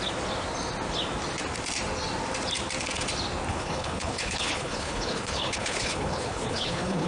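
Kitchen knife slicing through a raw red onion held in the hand: crisp cutting clicks in short quick clusters. Birds chirp repeatedly in the background.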